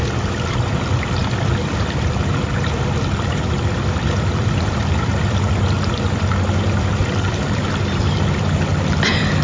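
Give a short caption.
Running water trickling and splashing steadily.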